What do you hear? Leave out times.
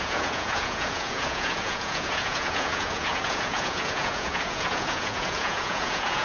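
Steady rain: a dense, even hiss of falling drops with frequent sharper single drop hits.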